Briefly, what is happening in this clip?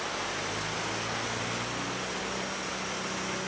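Oshkosh concrete mixer truck running while wet concrete pours down its chute into a hopper: a steady rushing noise over a low engine hum.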